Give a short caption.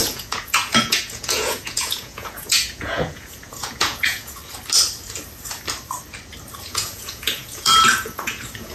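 Two people eating: spoons clicking and scraping against ceramic bowls, with chewing between the clinks.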